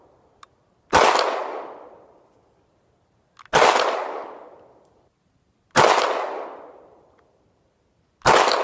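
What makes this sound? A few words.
pistol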